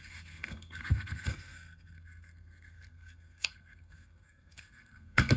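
Scissors snipping sewing thread close to the felt: a quick cluster of sharp snips near the end, after quiet rustling as the fabric is handled.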